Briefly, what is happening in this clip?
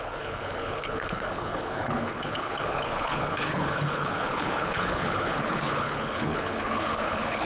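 Model train running on metal track: a steady running hum with frequent light metallic clicks and rattles from the wheels on the rails.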